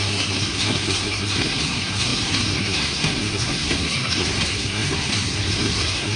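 Zhongye small offset printing press running steadily as it prints and delivers sheets of two-colour snack labels, an even mechanical clatter with a low hum beneath it.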